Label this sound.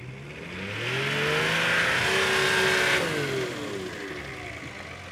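SUV engine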